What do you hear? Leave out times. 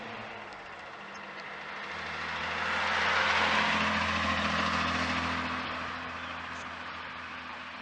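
A 1972 Nissan Skyline 2000GT-X's twin-SU-carburetted straight-six, running through a dual exhaust, as the car drives past.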